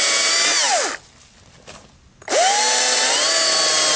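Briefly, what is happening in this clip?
Stihl MSA 200 C battery chainsaw running in two bursts while cutting into a log: a high electric motor and chain whine.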